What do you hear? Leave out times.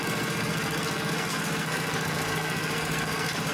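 Predator single-cylinder small engine running steadily, driving through a torque converter and chain.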